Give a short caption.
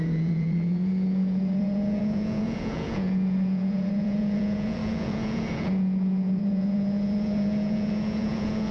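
Racing car's engine running hard at high revs, heard from inside the car.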